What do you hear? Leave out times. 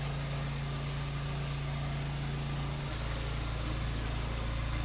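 Pressure washer's engine running steadily under load, with the hiss of high-pressure water spraying onto the paving.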